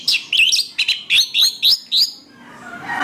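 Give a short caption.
Orange-headed thrush (anis merah) singing loudly: a long run of rapid, varied chirps, whistles and trills, in phrases broken by short pauses.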